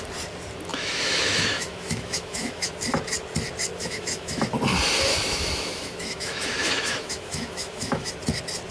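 Wire wool scrubbing rust out of a metal carburettor float bowl by hand. It comes in a few scratchy strokes of about a second each, with fine scratching and small knocks in between.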